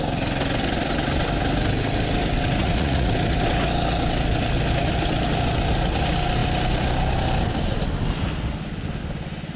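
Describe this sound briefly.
Go-kart engine running, heard onboard, its pitch and loudness rising and falling as the kart accelerates and lifts off through corners.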